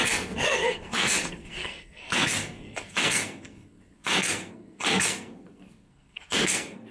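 Pneumatic nail gun firing into a wooden frame: seven sharp shots, roughly one a second.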